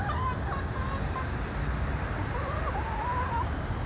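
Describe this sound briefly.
Backyard hens calling softly while they forage.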